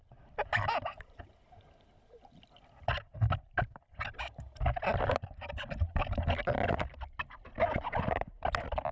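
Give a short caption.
Water sloshing and gurgling around a camera held at and just below the sea surface by a swimming snorkeler, with irregular knocks and splashes.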